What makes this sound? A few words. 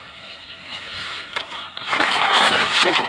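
packaging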